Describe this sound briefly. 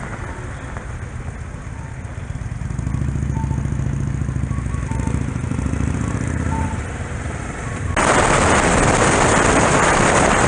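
Onboard sound of a motorcycle riding.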